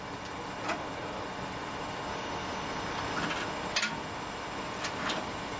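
Tractor engine idling steadily, with about four sharp knocks over it, the loudest right at the start and about four seconds in.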